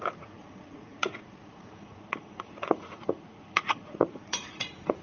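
A knife blade clicking and scraping against an aluminium steamer plate while loosening steamed dhokla from its round moulds: about a dozen sharp ticks at irregular intervals.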